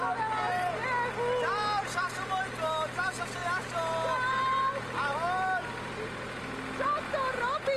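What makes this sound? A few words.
front loader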